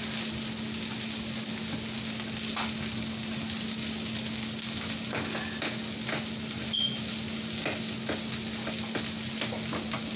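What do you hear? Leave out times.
Green onions sizzling steadily in a hot skillet, over a steady low hum, with a knife tapping now and then on a wooden cutting board as onion is chopped.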